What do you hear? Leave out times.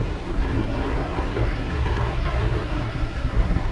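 Steady low drone of a UHAC amphibious vehicle's engine and paddle tracks as it churns through the water.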